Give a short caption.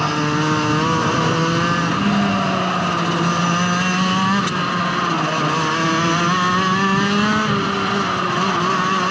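Rotax Max 125 cc two-stroke kart engine at racing speed. Its pitch climbs steadily.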